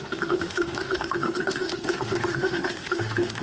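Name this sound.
pouring water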